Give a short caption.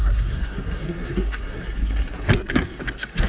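Mountain bike rolling along a dirt singletrack: a steady rumble of tyres on dirt and wind on the microphone.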